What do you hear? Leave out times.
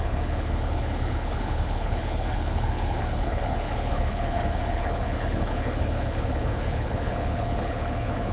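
Semi-tractor's diesel engine idling with a steady low rumble.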